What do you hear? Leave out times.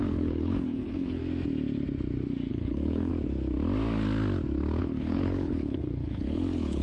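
Yamaha Raptor 700 quad's single-cylinder four-stroke engine being ridden hard, its note rising and falling repeatedly with throttle on and off.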